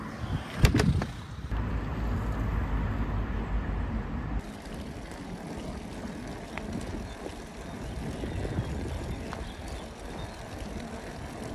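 Bicycle riding on a paved path, heard as a steady rush of wind and tyre noise. A few sharp knocks sound about half a second in.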